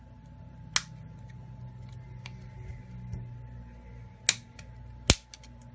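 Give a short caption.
Scattered clicks, snaps and taps of a Samsung Galaxy A21s's plastic housing parts being handled and pried apart.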